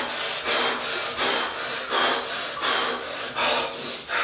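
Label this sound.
breathing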